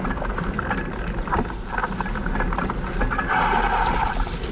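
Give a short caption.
Mountain bike ridden at speed over wet, muddy dirt singletrack: a steady rush of tyres and wind on the microphone, with frequent clicks and rattles from the bike over bumps.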